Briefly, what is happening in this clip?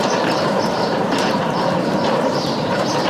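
Hard plastic tricycle wheels rolling over a concrete sidewalk.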